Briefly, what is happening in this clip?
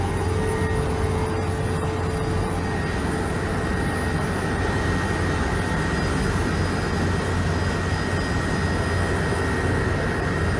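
A helicopter's turbine engines and rotor running, heard from inside the cabin.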